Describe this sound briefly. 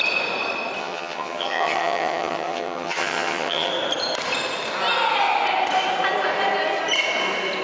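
Badminton rally in a reverberant hall: repeated sharp hits of rackets on the shuttlecock, mixed with many short, high squeaks of court shoes on the wooden floor.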